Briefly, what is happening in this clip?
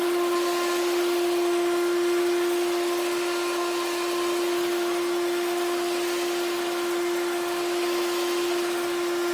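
Vintage Fantom Thunder vacuum cleaner running with a steady motor whine over a rush of air.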